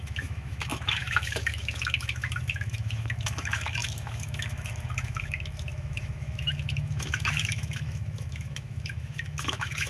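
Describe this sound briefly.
Water dripping and splashing in short, irregular spatters as a newborn baby monkey is washed by hand with a wet sponge, over a steady low hum.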